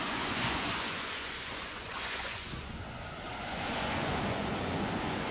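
Small sea waves washing in on the shore, with two swells about four seconds apart and wind buffeting the microphone.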